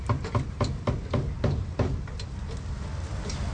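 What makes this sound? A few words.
cooking utensils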